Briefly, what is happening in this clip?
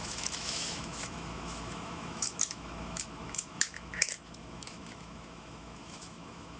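Crispy fried broast chicken being torn apart by hand and bitten into.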